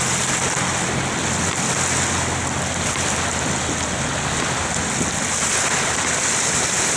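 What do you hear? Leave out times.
Distant roar of a Falcon 9 rocket's first-stage engines during ascent: a steady rumbling noise, with scattered sharp crackles through it.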